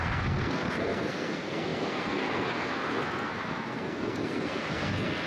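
P-51 Mustang fighter flying past, its V-12 piston engine and propeller running steadily, a little quieter in the middle and louder again near the end.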